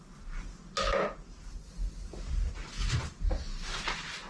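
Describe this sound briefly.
A person handling a large sheet of paper on a table and moving about it.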